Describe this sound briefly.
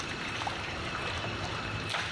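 Macaques wading and splashing through a shallow rainwater puddle.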